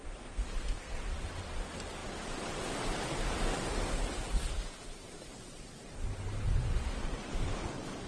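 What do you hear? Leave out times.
Ocean surf.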